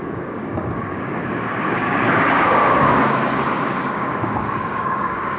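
A vehicle passing close by: a rush of noise that swells to a peak about two and a half seconds in and eases off, over a steady high-pitched tone.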